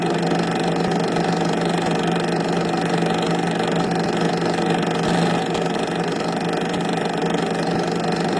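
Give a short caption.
Steady low hum with a faint hiss and no distinct events: the background noise of a silent 8mm cine-film transfer, with no sound from the trains themselves.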